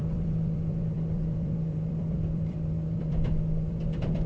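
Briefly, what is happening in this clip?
Class 197 diesel multiple unit heard from inside the carriage while under way. The underfloor diesel engine drones at a steady pitch over the rumble of the wheels on the rails.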